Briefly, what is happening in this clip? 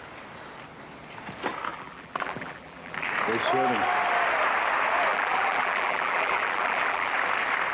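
Tennis crowd applauding in two long stretches.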